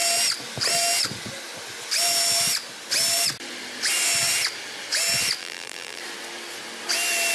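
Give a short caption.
Cordless drill boring into hardwood in repeated short bursts, each a steady whine.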